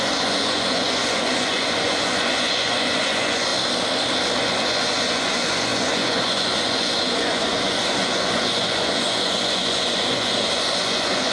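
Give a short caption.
Turboprop airliner (De Havilland Dash 8 Q400) taxiing with both engines running: a loud, steady rushing drone with a high whine held throughout.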